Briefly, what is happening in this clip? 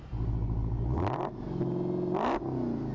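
Dodge Challenger SRT Hellcat's supercharged V8 running and being revved hard several times, its pitch sweeping up and down between sharp blips.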